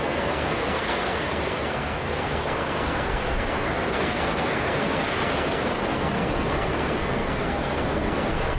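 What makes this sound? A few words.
sea waves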